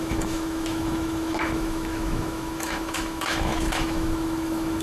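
Light clicks and taps of small tools at a microsoldering bench, a few close together about three to four seconds in, over a steady faint hum.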